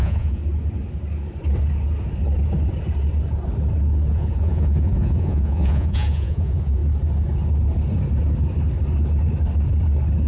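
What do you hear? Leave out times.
Passenger train running out of a station yard, heard from its rear car: a steady low rumble of wheels on the rails with frequent clicks and clacks as the wheels cross rail joints and points.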